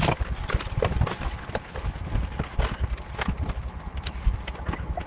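Irregular clicks, knocks and light rustles of hands handling a laptop and packing materials on a metal workbench while packing the laptop for shipping.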